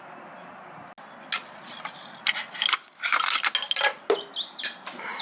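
Small metal parts and tools clinking and rattling as they are handled: a single sharp click, then a quick run of clinks around the middle and a few more after.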